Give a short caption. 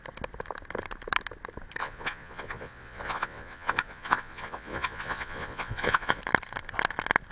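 Rain falling at sea: a steady hiss with many sharp, irregular ticks of single drops striking close by.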